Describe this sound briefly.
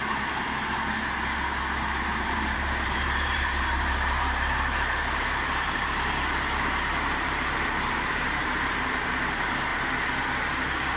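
Diesel engines of a KiHa 40-series railcar train running, a steady low drone that grows louder and more uneven as the train pulls away.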